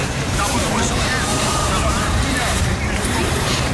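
Distant, indistinct voices of players and spectators across a sports field, over a steady low background rumble.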